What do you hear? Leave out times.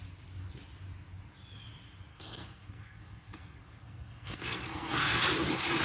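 Deer feed (corn and sunflower seeds) poured from a bag into the all-metal hopper of a Game Winner Short Stack deer feeder: a dense rattling hiss of grain running into the drum.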